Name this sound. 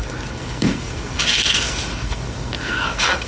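paper handling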